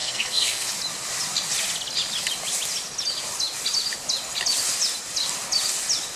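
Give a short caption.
Birds chirping and trilling, many short high calls overlapping without a break, with a few quick rattling trills.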